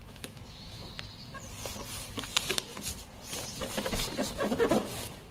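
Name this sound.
masking tape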